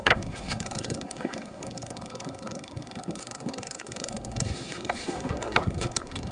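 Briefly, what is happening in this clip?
A small boat on the sea: water noise around the hull and wind on the microphone, with scattered sharp clicks and knocks at irregular intervals.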